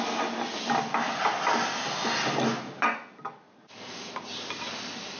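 Hand work on metal parts: scraping and rubbing with several light clinks, then a sharp click about two and a half seconds in and a brief pause before a quieter rubbing resumes.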